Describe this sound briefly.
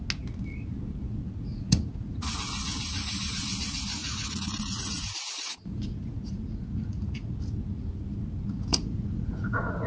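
A few sharp clicks of hobby side cutters snipping moulded detail off a small plastic model panel.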